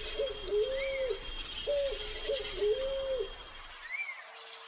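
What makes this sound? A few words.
dove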